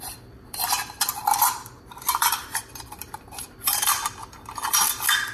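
Stainless steel measuring cups clinking and scraping against one another as the nested set is handled on its ring clip. The sound comes in several short clusters of metallic clinks.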